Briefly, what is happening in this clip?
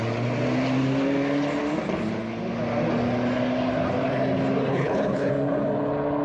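Turbocharged drag cars launching and accelerating hard down the strip. The engine note climbs in pitch several times, dropping back at each upshift, and fades as the cars move away.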